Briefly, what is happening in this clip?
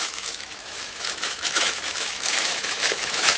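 Small plastic zip-lock bag crinkling and rustling in the hands as it is opened to take out a new replacement part.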